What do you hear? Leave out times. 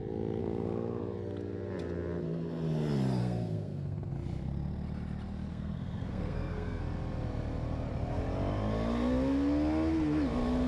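Motorcycle engine running loudly.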